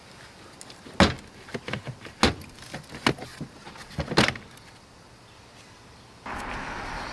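Plastic trim clips popping and hard plastic panels knocking as the Tesla Model 3's frunk cabin intake duct cover is pried up and lifted out: a run of sharp clicks and knocks over about three seconds, the first the loudest. Near the end a steady hiss comes in.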